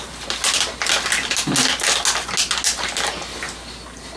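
Wet mouth clicks and smacks, quick and irregular, for about three seconds, then stopping: chewing and licking sounds.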